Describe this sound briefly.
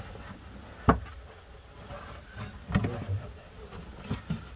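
Wooden knocks and bumps from a plank table being carried and handled.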